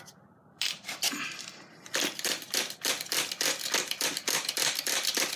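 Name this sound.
pull start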